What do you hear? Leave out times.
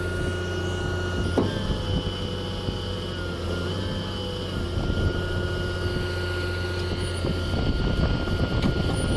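Volvo crawler excavator's diesel engine running steadily under load as the machine drives up ramps onto a lowboy trailer.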